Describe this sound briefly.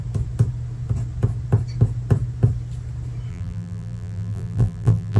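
Faber-Castell colored pencil tapping out quick short strokes on watercolor paper to lay in fur texture.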